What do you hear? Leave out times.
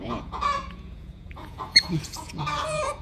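Short animal calls repeating through the clip, clucking-like.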